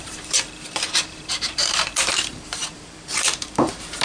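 Scattered light clicks and taps with soft rustling: paper pieces and thin metal craft dies being picked up and set down on a desk, about five or six distinct clicks.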